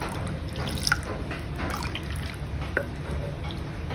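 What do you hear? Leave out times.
Liquid poured from a small bowl into a pot of foamy liquid soap mixture, dripping and splashing in irregular spurts.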